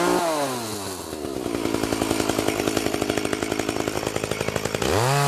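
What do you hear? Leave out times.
Two-stroke chainsaw clearing small dead trees and brush: the engine revs up to full throttle and drops back again and again between cuts, with a few quick blips. Long stretches of cutting.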